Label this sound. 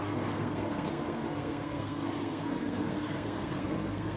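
honey bees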